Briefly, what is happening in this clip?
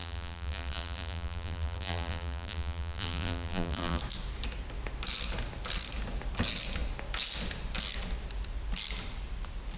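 Ratcheting hex-bit screwdriver clicking as it tightens the bolt of a bar-end weight into a motorcycle handlebar. A few light clicks come first.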